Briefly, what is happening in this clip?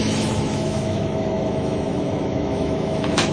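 A steady mechanical hum with a few brief clicks.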